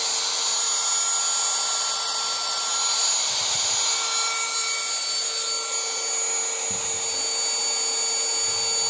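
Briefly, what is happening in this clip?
AutoBot ABV001 cordless handheld car vacuum running: its small high-speed motor whines steadily over the hiss of rushing air. A few dull knocks come from the unit being handled.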